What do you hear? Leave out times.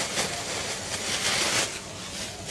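Wet ground tiger nut paste being emptied out of a black plastic bag into a cloth-lined basin.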